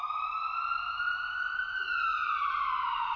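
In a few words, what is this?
siren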